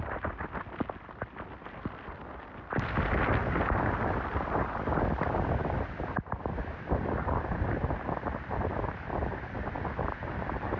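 Strong tropical-cyclone wind gusting through palm trees, then, after a sudden change about two and a half seconds in, heavy storm surf breaking on a beach under a deep, steady wind rumble buffeting the microphone.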